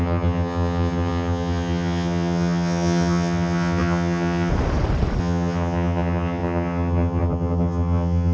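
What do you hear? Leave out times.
Onboard riding noise from a Honda Varadero motorcycle on a gravel road: steady wind rush over the microphone mixed with tyre and engine noise, swelling and easing a few times.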